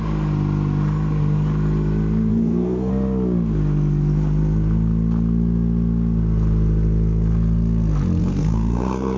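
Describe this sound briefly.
Race-prepared Peugeot 206's four-cylinder petrol engine idling, blipped several times so the note rises in revs and drops back to idle.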